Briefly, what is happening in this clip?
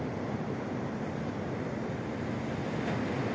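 Ocean surf breaking and washing up a sandy beach.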